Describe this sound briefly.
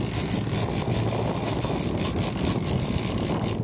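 Boat's engine running steadily, with wind and water noise over it.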